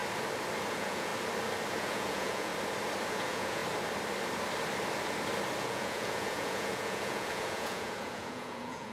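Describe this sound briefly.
A steady rushing, rumbling noise from the Crane Clock installation.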